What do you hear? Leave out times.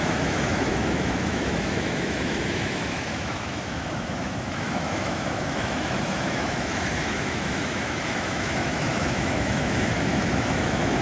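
Atlantic surf breaking and washing up a sandy beach.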